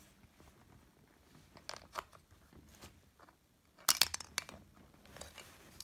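Plastic toy truck parts being handled, giving a few light clicks and taps. A quick cluster of sharper plastic clicks and knocks comes about four seconds in.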